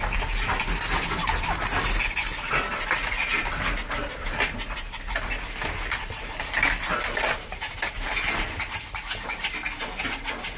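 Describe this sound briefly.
A puppy's claws scratching and rattling against a wire dog cage, a busy, irregular run of clicks and scratches.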